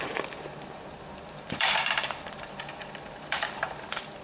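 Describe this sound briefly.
Fresh potting soil being scooped and poured into a plant pot around a root ball, in three short bursts.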